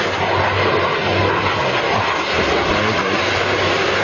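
Jet aircraft engines heard as the planes fly past: loud, steady jet noise with a low hum underneath.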